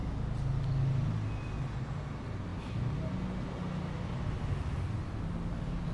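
A low, steady background rumble with a shifting hum in the bass, like passing road traffic, at an even loudness.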